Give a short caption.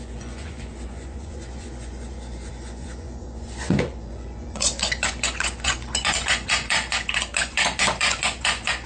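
Eggs being cracked with a metal spoon over a ceramic bowl: scattered light taps and clicks.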